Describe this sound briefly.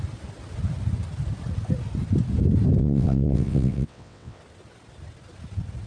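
Wind buffeting the microphone in gusts.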